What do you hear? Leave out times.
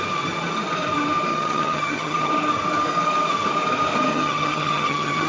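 Battery-powered ride-on toy train running, its electric motor giving a steady high-pitched whine.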